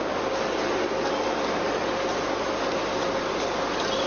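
Steady, even rushing noise with a constant hum underneath: the ambience of a large airport terminal hall.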